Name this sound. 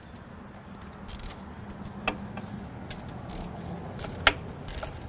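ratchet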